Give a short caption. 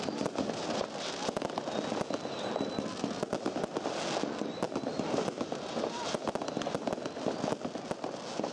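Dynasty Mayday consumer firework cake firing shot after shot. It makes a dense, irregular run of sharp launch and burst reports that goes on without a break.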